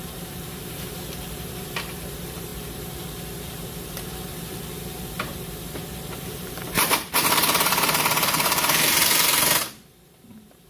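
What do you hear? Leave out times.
Air-powered impact wrench working a bolt on a car's front lower control arm mount.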